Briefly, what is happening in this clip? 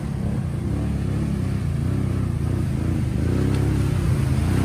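Motor vehicle engine revving hard under load, its pitch rising and falling again and again as it churns through deep sawdust.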